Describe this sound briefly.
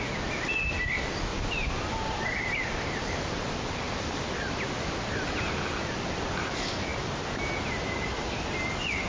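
Woodland ambience: scattered short bird chirps and calls over a steady background hiss.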